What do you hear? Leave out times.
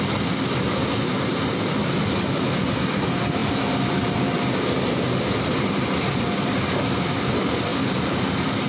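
Long freight train, the Super Vasuki, running past a station platform.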